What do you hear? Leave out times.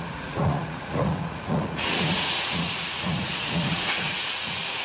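Two class 52 steam locomotives: a few exhaust chuffs.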